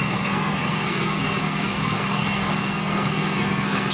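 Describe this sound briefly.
Heavy diesel engines of a truck and a Wirtgen cold milling machine running steadily, a constant low drone heard from inside the truck's cab.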